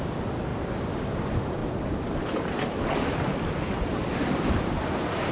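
Sea waves surging and breaking around someone standing waist-deep in the water, with wind noise on the microphone. The wash grows louder about two seconds in.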